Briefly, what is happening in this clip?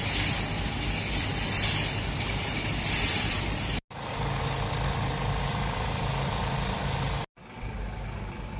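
Construction-site machinery noise: an engine running with a steady low hum, broken by three brief cuts.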